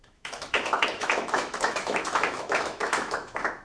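Audience applause, many hands clapping in an irregular patter. It starts about half a second in and stops just before the end.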